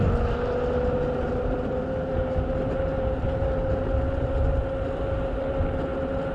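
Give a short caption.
Mototec 600 W electric skateboard's motor whining as it rides.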